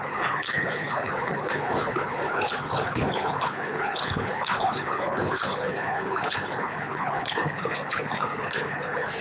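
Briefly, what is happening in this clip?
Mouth sounds of eating fish biryani by hand: chewing with many irregular wet clicks and lip smacks, over a faint steady hum.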